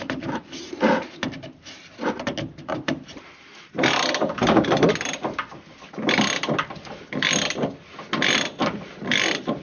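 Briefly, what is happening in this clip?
Fuel filter canister on a Duramax diesel truck being screwed back into its housing, a dense run of clicking and rubbing as it is turned.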